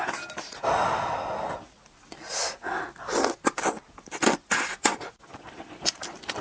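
A person slurping noodles and broth from a spoon close to a clip-on microphone: a long slurp about half a second in, then a run of quick wet slurps and smacks, and softer chewing near the end.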